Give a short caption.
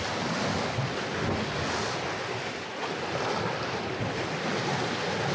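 Sea water rushing and foaming along a sailing catamaran's hull under way, with wind buffeting the microphone.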